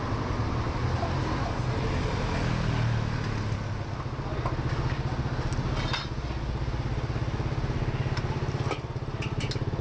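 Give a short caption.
Steady low roar of a gas wok burner under a large wok, with a metal spatula scraping and clanking against the wok as noodles are stir-fried.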